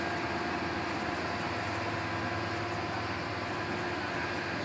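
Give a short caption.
Several heavy diesel trucks running hard together under load, hauling a very heavy multi-axle trailer in tandem. The engines hold a steady drone that shifts pitch a few times.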